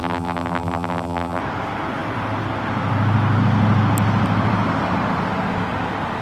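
Steady outdoor traffic noise, with a passing vehicle's low engine hum swelling about two and a half seconds in and fading away over the next few seconds.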